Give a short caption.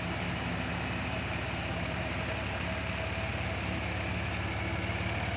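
New Holland 3630 tractor's three-cylinder diesel running steadily under load while driving a KS straw reaper through the PTO, its engine drone mixed with the whir and hiss of the reaper's cutting drum and blower throwing chopped straw.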